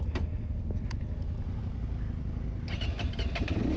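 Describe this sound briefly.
Italika motorcycle engine running at a steady low speed over a rocky dirt track, with scattered short knocks from the rough ground.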